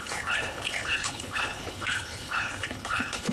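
A dog barking in a rapid string of short yaps, about two or three a second, over crunchy chewing of crispy fried food.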